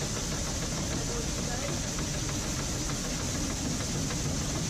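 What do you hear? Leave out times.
Tractor engine idling under a steady rush of grain pouring from a tipped trailer into a steel hopper, with the hopper's electric auger running.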